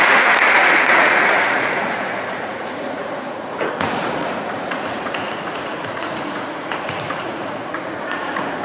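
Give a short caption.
Table tennis ball being struck back and forth in a rally.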